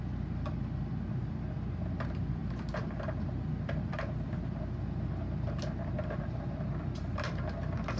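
Kittens pawing at a three-tier plastic ball-track toy, the balls knocking around in the plastic tracks: about nine scattered sharp clicks and clacks, the loudest about seven seconds in, over a steady low hum.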